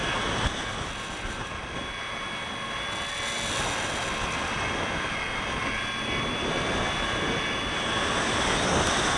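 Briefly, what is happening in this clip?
Model aircraft's motor and propeller whining in flight, heard from the onboard camera, with the pitch of the whine stepping up and dipping several times as the throttle changes. Wind rushes past the camera throughout.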